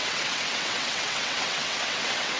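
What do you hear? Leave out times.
Whitewater rushing steadily through the Eisbach's standing river surf wave, a loud, even hiss of churning water with no break.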